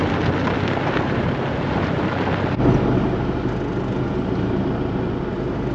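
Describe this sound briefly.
Four-wheel drive travelling on a dirt track.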